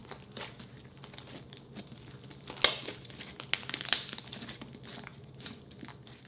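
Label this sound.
slime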